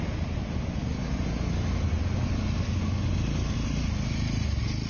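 Steady low rumble of motor vehicle engines in street traffic.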